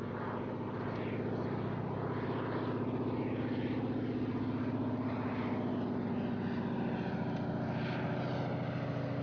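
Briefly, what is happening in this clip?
De Havilland Canada DHC-2 Beaver's nine-cylinder Pratt & Whitney R-985 Wasp Junior radial engine and propeller in a slow, low flypast.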